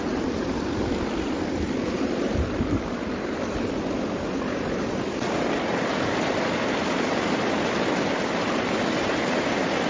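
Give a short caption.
Clear, rocky mountain stream rushing and splashing over stones, steady.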